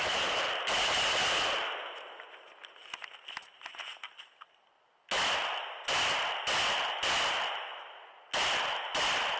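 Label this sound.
pistol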